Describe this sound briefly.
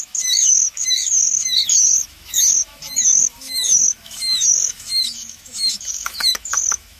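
Sooty-headed bulbul nestlings begging for food.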